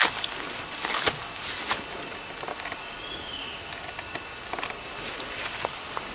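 Steady high-pitched drone of insects in the forest, with a few dry crackles of footsteps on leaf and bamboo litter.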